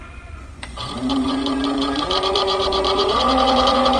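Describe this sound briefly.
Denzel 7500 W brushless electric motor on a Kelly KLS7230 sine-wave controller, spinning with no load and its drive sprocket bare.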